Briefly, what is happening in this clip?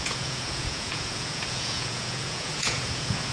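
Knife blade shaving wood from a hand-drill spindle.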